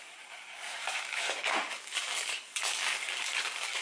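Thin wrapping around a pair of sunglasses crinkling and rustling as it is handled and pulled open by hand, in irregular crackles that start about a second in.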